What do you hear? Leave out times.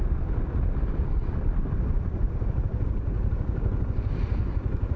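A maxi-scooter being ridden, engine running under wind rush on the microphone.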